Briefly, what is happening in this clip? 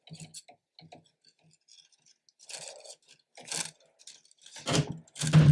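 Plastic filament and feed tube handled by hand as the filament is pushed through the tube into a 3D-printer extruder: short scattered rustles, scrapes and small clicks.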